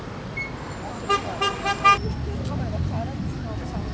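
A car horn sounding four short toots in quick succession about a second in, over the rumble of street traffic and faint voices.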